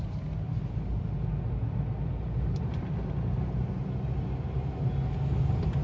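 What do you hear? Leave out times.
Steady road and engine noise of a Mahindra Scorpio SUV driving along a highway, heard from inside the cabin.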